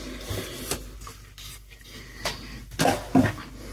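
Fabric being handled on a sewing machine bed: soft rustling and scraping, then two light knocks about three seconds in, a third of a second apart. The machine is not running.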